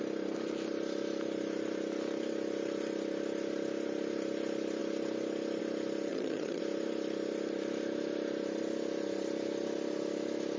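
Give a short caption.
Outrigger boat's engine running loud and steady at an even speed.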